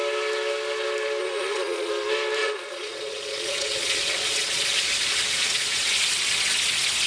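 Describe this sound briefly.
An approaching excursion train.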